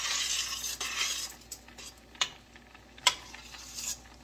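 Metal spoon stirring thick okra gumbo in a stainless steel stockpot, scraping and sloshing at first, then two sharp clinks of the spoon against the pot about a second apart.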